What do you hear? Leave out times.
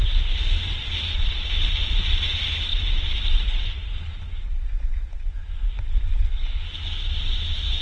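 Mountain bike rolling fast down a rocky dirt trail, with wind buffeting the camera microphone as a heavy rumble.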